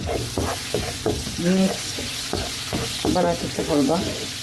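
Sliced onions sizzling in hot oil in a frying pan while a wooden spatula stirs them, knocking and scraping against the pan now and then.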